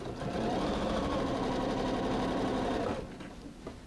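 Janome sewing machine stitching through a jacket sleeve's hem: it speeds up over the first half second, runs at an even, fast stitching rate, and stops abruptly about three seconds in.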